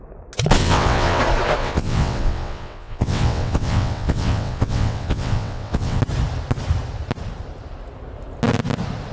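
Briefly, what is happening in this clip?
Daytime fireworks bombs (aerial salutes) going off.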